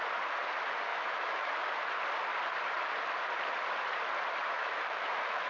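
Mountain stream flowing over rocks, a steady, unbroken rush of water.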